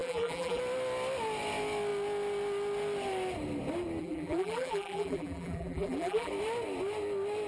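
Pro 2 short-course race truck's V8 engine heard from inside the cab, running hard at a steady pitch, dropping a step in pitch about a second in, then rising and falling quickly through several throttle changes in the second half.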